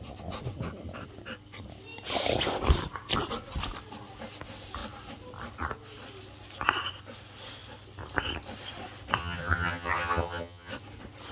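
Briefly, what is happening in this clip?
French bulldog growling in short, irregular bursts while play-biting a person's hand.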